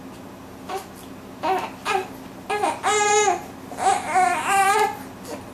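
Four-week-old baby fussing while lying face-down: a few short grunts, then from about two and a half seconds in two longer whiny cries that waver up and down in pitch.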